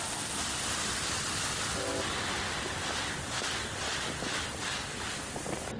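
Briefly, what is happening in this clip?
Millet seed poured from a paper sack into the plastic hopper of a Scotts push broadcast spreader.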